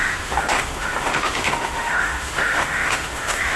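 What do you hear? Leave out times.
Birds calling over and over in short repeated notes.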